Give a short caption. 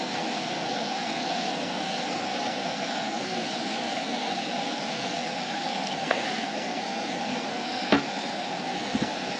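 French fries deep-frying in a skillet of oil on a camp stove, a steady sizzle throughout.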